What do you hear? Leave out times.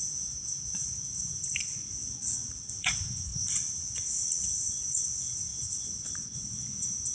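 Crickets trilling steadily in the dark, with a few faint scattered clicks and taps.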